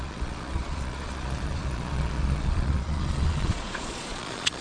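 Low rumble of wind buffeting the microphone, which stops abruptly near the end, followed by a single sharp click.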